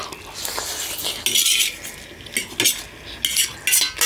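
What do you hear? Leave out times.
Fork and spoon clinking and scraping on a steel plate while spicy noodles are eaten and slurped, with many short clicks throughout.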